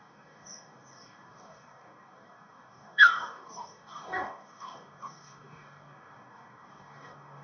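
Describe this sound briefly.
Bouvier des Flandres puppies yelping and whining.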